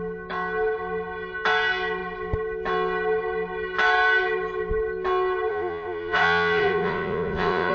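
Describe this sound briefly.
Full peal of three church bells, tuned F sharp, B and D sharp and cast in 1582, 1604 and 1947, ringing together.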